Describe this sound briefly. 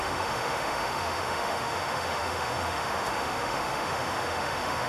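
Steady, even background noise, a mix of rumble and hiss.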